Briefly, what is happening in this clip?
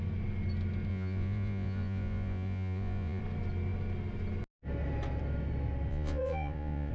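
John Deere 8530 tractor's six-cylinder diesel engine running steadily under load while pulling a vertical tillage tool, a steady drone heard from inside the cab.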